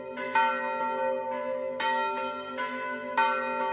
SBG, Camí de Vilanova - Festa Major, Repic de Campanes
Tradicional repique de campanas previo a la misa en el primer día de la fiesta mayor.